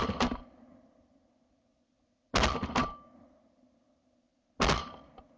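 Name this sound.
shotgun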